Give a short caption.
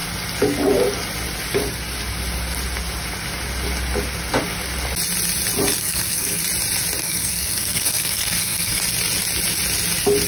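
Minced chicken and chopped onion frying in oil in a nonstick pan: a steady sizzle with scattered taps and scrapes of a spatula stirring.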